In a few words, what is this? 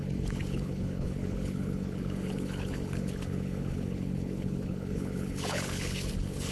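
engine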